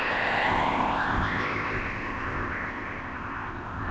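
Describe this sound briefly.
A car passing by on the road.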